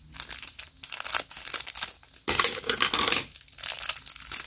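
Thin clear plastic packaging bag crinkling as a small squishy toy is handled inside it and worked out of it, with a denser stretch of crackling about halfway through.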